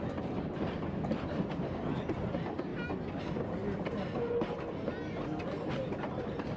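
Open-air passenger cars rolling past close by, their wheels clicking over the rail joints, with a brief faint squeal about four and a half seconds in. Passengers' voices run underneath.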